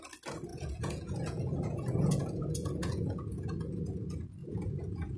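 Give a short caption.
Raindrops falling on a hard surface close to the microphone, giving an irregular patter of sharp drips and ticks. Under them, distant thunder rolls as low rumbles.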